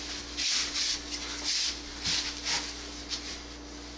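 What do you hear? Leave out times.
Sleeved arms brushing and rubbing against each other in quick, irregular swishes during sticky-hands (chi sao) drills, over a steady low hum.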